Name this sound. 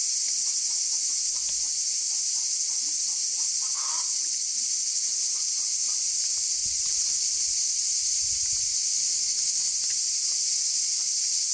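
chicken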